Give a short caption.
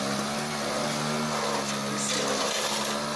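Small engine of a homemade mini excavator running steadily while it powers the arm and bucket.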